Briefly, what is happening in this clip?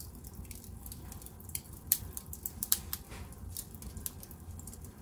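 Wood fire crackling in a fireplace: frequent, irregular sharp pops and snaps over a steady low rumble.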